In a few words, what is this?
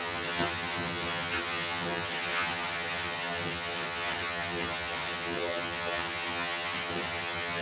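rain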